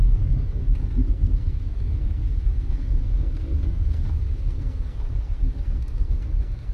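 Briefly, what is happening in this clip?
Thunder rumbling low and long, rising and fading several times, over a faint steady hiss of rain.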